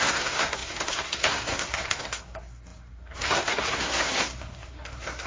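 Brown kraft-paper bag crinkling and rustling as it is torn open and rummaged by hand, in two spells with a short pause about two and a half seconds in.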